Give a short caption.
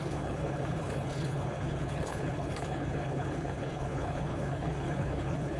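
An engine idling steadily, its pitch and level unchanging.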